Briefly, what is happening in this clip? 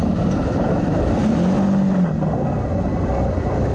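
A motorcycle engine heard from on the bike.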